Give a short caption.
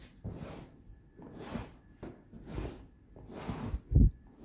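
Damp cloth wrapped over a casserole lid rubbed in strokes across a sofa's shiny leather-look upholstery.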